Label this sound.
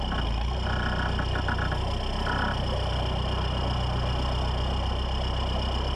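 diesel engine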